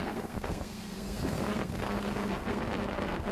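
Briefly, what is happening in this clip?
Xugong FPV plane's electric motor and propeller running at a steady pitch, heard from the onboard camera under heavy wind rush, while the plane flies on a low battery.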